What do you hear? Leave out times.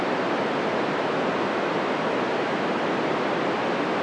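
Steady hiss of an FM radio receiver tuned to 145.800 MHz with the squelch open, carrying no signal: plain static with no SSTV tones in it.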